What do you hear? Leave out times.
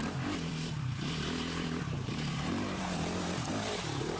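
Sherco 450 SEF-R four-stroke single-cylinder dirt bike engine revving hard under load up a steep slope, its pitch rising and falling over and over with the throttle and gear changes.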